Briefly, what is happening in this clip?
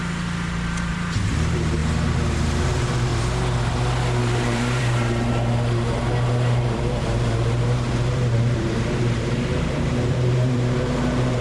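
Small gasoline engine of lawn-mowing equipment running steadily under load.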